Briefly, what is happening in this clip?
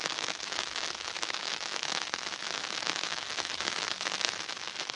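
Steady rain falling, a dense patter of drops throughout.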